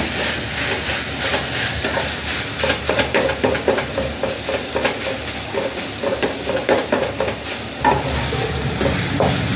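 A spatula scraping and knocking against a metal pan as shredded chicken and grated cabbage are stirred, with a steady frying sizzle underneath.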